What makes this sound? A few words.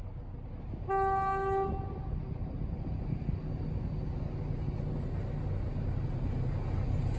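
diesel locomotive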